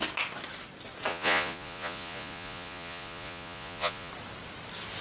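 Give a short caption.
Potatoes being handled and sorted, giving a string of knocks and rustles.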